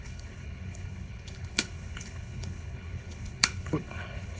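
Side cutters cutting off an old, cracked rubber CV axle boot, giving a few short, sharp snips over a low steady hum.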